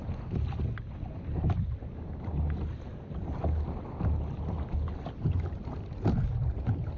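Wind buffeting the microphone over water lapping against a kayak's hull, with scattered small knocks.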